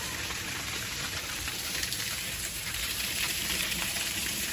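Water spraying from a garden hose with its end pinched by hand to raise the pressure, falling and splashing on a concrete rooftop as a steady hiss.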